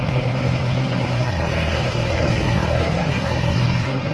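Diesel engines of a Massey Ferguson 7250 DI and a Mahindra 575 DI tractor running steadily, working to pull the Mahindra out of the mud.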